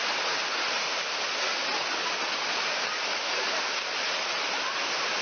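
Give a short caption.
Artificial waves in a wave pool churning and breaking, a steady loud rush of water, with bathers' voices mixed in.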